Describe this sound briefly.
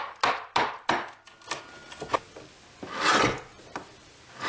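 Large carving gouge hollowing the bowl of a mug carved from green birch.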